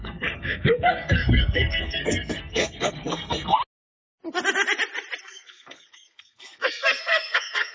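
Snickering laughter in quick repeated pulses. It cuts off suddenly about three and a half seconds in, then starts again after half a second of silence.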